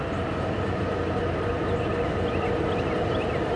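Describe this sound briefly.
Diesel engine of a Norfolk Southern EMD GP38-2 locomotive, a 16-cylinder two-stroke, running close by with a steady drone and whine.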